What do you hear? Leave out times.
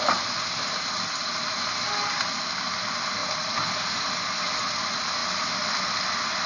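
Onion flower stalks, potato and prawns frying in a wok with a steady sizzling hiss, with a few light knocks of a wooden spatula.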